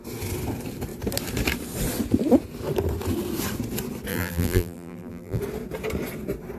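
Cardboard shipping box being opened by hand: the lid and flaps scraping and rubbing as they are pulled open, with a few light knocks, the sharpest about two seconds in.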